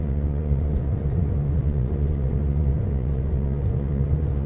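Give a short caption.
A car's cabin while driving: a steady low drone of tyres on the road and engine.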